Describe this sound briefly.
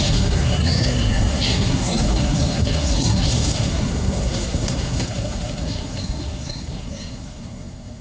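Small birds chirping and calling in short, repeated notes over a steady low background rumble.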